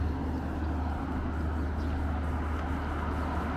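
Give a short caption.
Road traffic.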